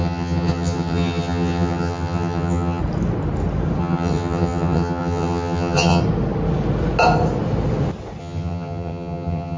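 Metal watering can clinking twice over a steady background rumble, about five and a half and six and a half seconds in. The second clink is sharp and rings briefly. The background drops to a quieter hush about seven and a half seconds in.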